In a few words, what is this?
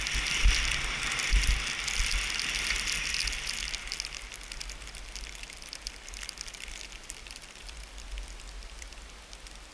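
skis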